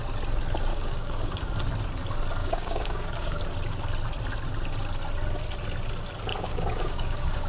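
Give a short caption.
Water trickling and sloshing on a small fishing boat, over a steady low rumble.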